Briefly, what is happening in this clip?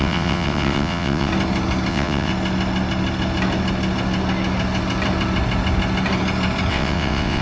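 Diesel engine of a truck-mounted hydraulic crane running steadily with an even hum.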